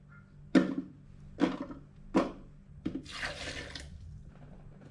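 Chopped shallots and spice roots dropped into a plastic blender jar: three sharp knocks under a second apart. Then a little water poured into the jar for about a second, starting about three seconds in.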